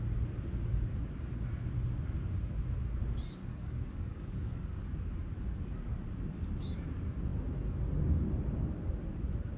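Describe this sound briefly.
Outdoor yard ambience: a steady low rumble with a thin steady high tone, and a few faint, short, high chirps from small birds, each sweeping downward.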